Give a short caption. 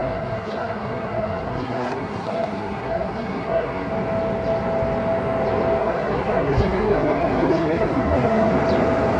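Seibu Railway electric commuter train running into the station, its rumble growing steadily louder as it nears the platform. A steady high tone sounds throughout.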